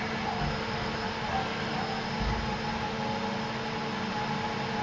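DIY CNC milling machine humming steadily, with several constant whining tones from its axis drives, as it makes slow probing moves. A couple of soft low thumps come about half a second in and past the halfway point.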